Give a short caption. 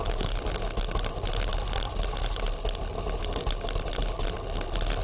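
Bicycle rolling over cobblestones with the tyres rumbling and the bike and camera mount rattling. For the first stretch there are scattered sharp clicks and knocks.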